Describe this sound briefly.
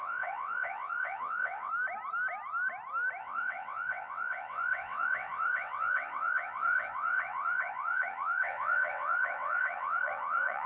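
Emergency vehicle sirens.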